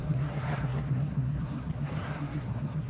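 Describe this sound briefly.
A small boat's engine running steadily with a low, even drone.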